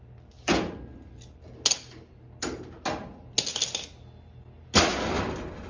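A series of sharp metallic clicks and clanks as locking pliers are worked on the early Bronco's sheet-metal floor brace. There are about six strikes, and the last, about four and a half seconds in, is the loudest and rings on briefly.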